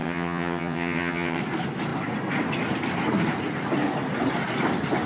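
Spinning tub ride running: a steady rumble and clatter from the cars' wheels and mechanism on the track, heard from inside a moving car.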